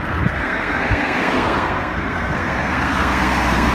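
Road traffic on a wide road: a steady rush of tyres and engines from cars going past, with a strong low rumble.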